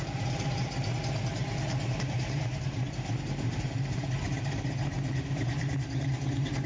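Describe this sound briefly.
1951 Chevrolet pickup truck's engine idling steadily, a low, even exhaust note.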